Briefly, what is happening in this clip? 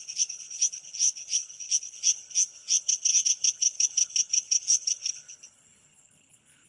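A night chorus of male tree frogs calling, with insects trilling underneath. It opens with short falling whistled notes.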